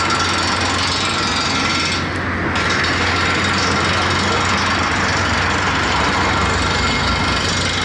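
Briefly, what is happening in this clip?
Komatsu PC228US LC hydraulic excavator working.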